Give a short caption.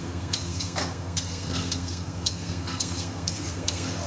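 Metal spatula stirring and scraping thick tomato masala in a steel kadai as it fries on a gas flame. There are irregular scrapes and clinks against the pan over a steady low hum.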